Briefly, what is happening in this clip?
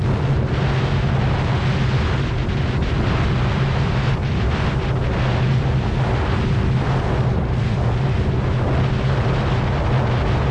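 Single outboard motor running steadily at cruising speed, its low hum under heavy wind noise on the microphone and the hiss of spray off the hull.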